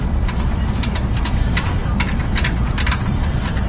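Irregular light clicks, two or three a second, as the oil drain plug is worked loose by hand with a socket and ratchet on it, over a steady low rumble.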